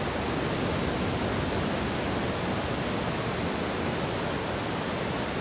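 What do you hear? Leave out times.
Ocean surf breaking on a sandy beach.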